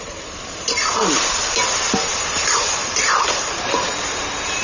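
Chopped cabbage sizzling as it stir-fries in a two-handled iron wok, with a steel spatula scraping and clacking against the pan as it is stirred. The sizzle and scraping start about a second in.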